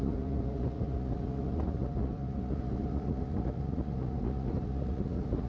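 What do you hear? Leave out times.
2005 Yamaha YZF-R1's inline-four engine through straight-piped exhaust, running steadily at freeway cruising speed, with wind noise on the microphone.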